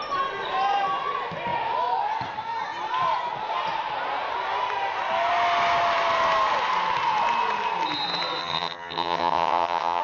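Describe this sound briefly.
Live gym sound of a basketball game: a ball dribbling on a hardwood court, sneakers squeaking, and players and spectators calling out, with echo from the hall.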